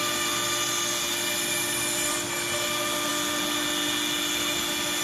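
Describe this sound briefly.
CNC router spindle running steadily while milling a cam-clamp profile into 1/2" MDF: a constant high whine over a steady rushing noise.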